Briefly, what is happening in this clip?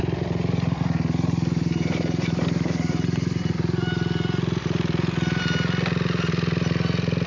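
Honda CRF300L's single-cylinder engine idling steadily.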